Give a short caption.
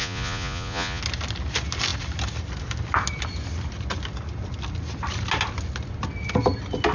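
Hands working on a Detroit Diesel 6-71's air intake ducting.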